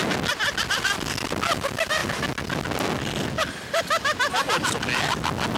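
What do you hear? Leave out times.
Two riders on a Slingshot reverse-bungee ride screaming and yelling through the launch and bounces.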